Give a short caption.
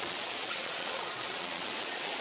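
Water pouring steadily out of water-slide outlets into a swimming pool.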